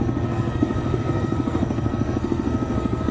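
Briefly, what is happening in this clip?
Steady helicopter engine and rotor noise, with a constant whine over a low rumble.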